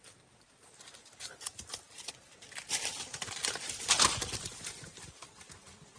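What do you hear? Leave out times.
Footsteps and brushing through dry leaves and scrub on a dirt trail.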